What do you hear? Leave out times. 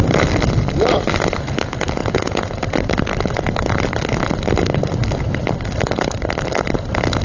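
Heavy rain striking the camera and boat: a dense, irregular run of sharp raindrop hits and crackles on the microphone, over the low, steady rumble of the boat's engine and wind.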